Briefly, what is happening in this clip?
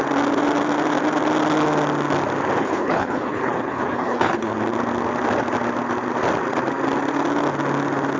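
Modified McCulloch MC-49 two-stroke kart engine running hard at racing speed. Its pitch rises and falls several times as it accelerates and backs off through the laps.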